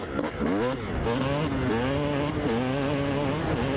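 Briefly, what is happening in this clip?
2001 Honda CR250's 250 cc two-stroke single, fitted with a 10 oz flywheel weight, revving up and down under load on a trail ride, with a few sharp knocks along the way.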